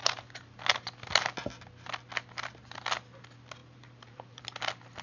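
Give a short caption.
3x3 Rubik's cube being turned by hand: quick bursts of plastic clicking and clacking as the layers are twisted, with short pauses between the bursts.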